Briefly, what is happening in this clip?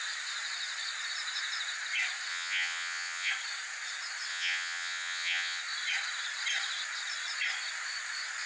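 A steady chorus of insects chirping in pulsing trains. Over it come short, sharp chirps.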